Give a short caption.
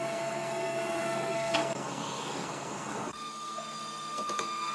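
Workshop woodworking machinery: a thickness planer running steadily as it cuts hardwood blocks.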